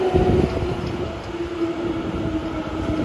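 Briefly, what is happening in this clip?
Seibu New 2000 series electric train standing at the platform, its underfloor equipment humming with a tone that slowly falls in pitch. A few dull low thumps come through the hum.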